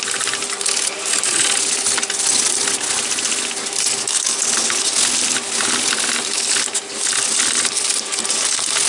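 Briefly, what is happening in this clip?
A hand rubbing and scuffing over the hull of a 1/10-scale BTR-80 model on newspaper.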